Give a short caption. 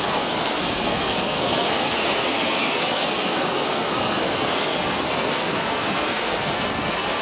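Waves breaking on a beach: a steady wash of surf, with some wind on the microphone.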